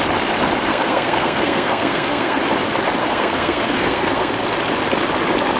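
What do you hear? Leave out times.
Water gushing from a pump's discharge pipe into a concrete channel.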